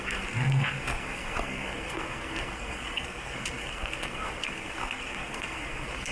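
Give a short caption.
Chewing and biting on crispy deep-fried pork leg (crispy pata), with many small wet mouth clicks and some crunching of the fried skin.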